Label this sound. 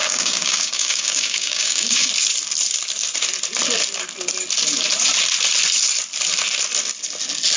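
card pack wrapper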